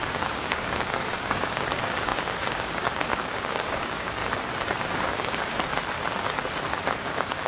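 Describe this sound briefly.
Steady rain falling on a surface: many small drop impacts over an even hiss, with no change in strength.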